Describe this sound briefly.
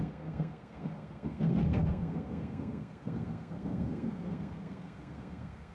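Close thunder.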